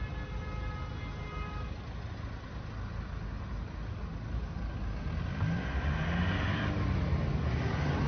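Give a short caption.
Road traffic: cars and trucks passing by on a busy city street.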